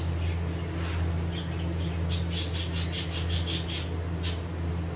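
Kitchen sounds while a potato paratha cooks on an iron tawa: a steady low hum, and about two seconds in a quick run of about eight short, high chirping clicks lasting under two seconds.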